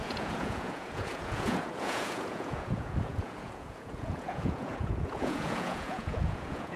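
Wind buffeting the microphone over a steady rush of sea water, with uneven gusts throughout.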